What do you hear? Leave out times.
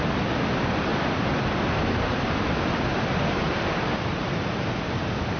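Heavy 7–9 ft ocean surf breaking: a continuous, even wash of surf noise.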